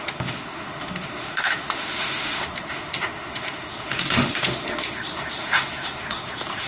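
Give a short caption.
Wooden gears being punched out of a thin laser-cut wooden sheet: sharp snaps and knocks as the wood gives way, four loud ones spread through, with many smaller clicks and taps between them.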